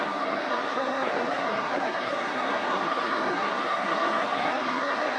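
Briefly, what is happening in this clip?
Workshop machinery running: a steady mechanical hum and noise with a steady whine over it.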